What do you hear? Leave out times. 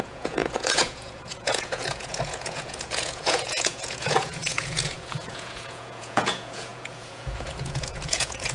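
Clear plastic wrap being torn and crinkled off a trading-card hobby box, with the cardboard box and foil card packs handled, in scattered rustles and clicks.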